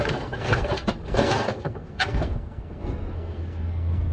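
Knocks and scrapes of a plastic drum and wooden crate slats being handled in a trailer, several sharp strokes in the first two and a half seconds. A steady low hum comes in about three seconds in.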